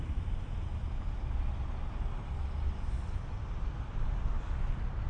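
Wind buffeting the microphone in an irregular low rumble, over the steady hiss of road traffic on a wet street.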